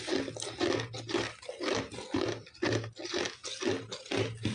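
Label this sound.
ice chewing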